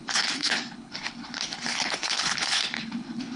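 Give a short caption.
A small clear plastic parts bag crinkling in the hands as it is opened and handled, in irregular crackles.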